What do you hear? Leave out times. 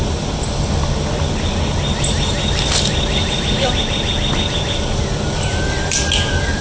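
Outdoor ambience: small birds chirping now and then.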